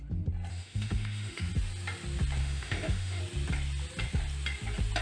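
Diced onion hitting hot olive oil in a nonstick frying pan, sizzling from about a second in, with a few light knocks as it is pushed off the plate.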